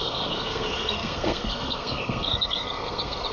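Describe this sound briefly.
Songbirds singing and calling in repeated short chirping trills over a faint steady background hiss. Two sharp clicks and two brief low rumbles break in.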